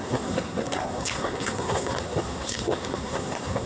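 Close-up eating sounds: fingers squishing and mixing rice and dal on a steel plate, and chewing, with many short wet clicks and smacks.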